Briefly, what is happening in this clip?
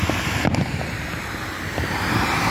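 Aerial firework shells bursting overhead.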